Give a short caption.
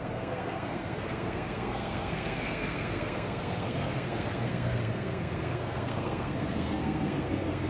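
Road traffic in slow city traffic.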